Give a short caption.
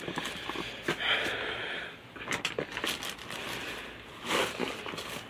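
Plastic trash bags crinkling and rustling as hands dig through them, with a few sharper clicks and knocks among the rustle.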